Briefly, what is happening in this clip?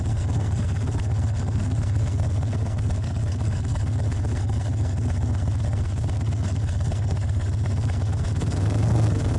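Harley-Davidson Sportster Seventy-Two (XL1200V) 1200 cc V-twin idling at a stop.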